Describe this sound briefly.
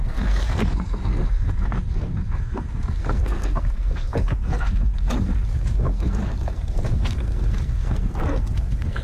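Wind buffeting the microphone in a constant low rumble, over irregular splashing and slapping of lake water against a stand-up paddleboard as a person climbs onto it from the water.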